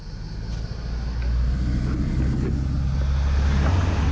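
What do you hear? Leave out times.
Pickup truck's engine and tyres growing steadily louder as it approaches and passes close by the bicycle, over a low rumble.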